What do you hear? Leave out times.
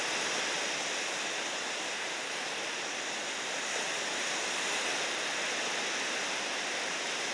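Steady rushing of ocean surf and moving water, swelling and easing slowly.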